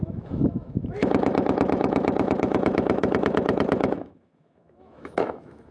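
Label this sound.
machine gun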